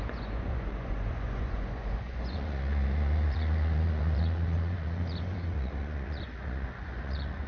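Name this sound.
traffic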